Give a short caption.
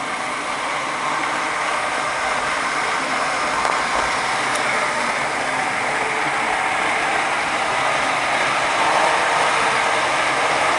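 Model trains running on a layout: a steady whir of locomotive motors and wheels rolling over the track.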